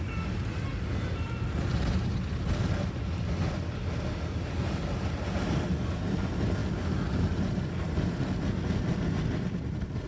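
Steady low rumble of a car driving on a wet road, with wind noise, heard from inside the cabin; a few brief louder swells of hiss ride over it.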